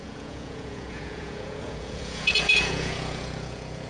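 A motor vehicle passing on the street, its noise swelling and fading. At its closest come three quick, high horn beeps.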